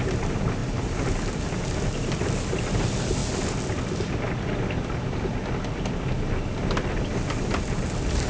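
Steady rain ambience with a low rumble underneath. A few sharp ticks come about six and a half seconds in and again near the end.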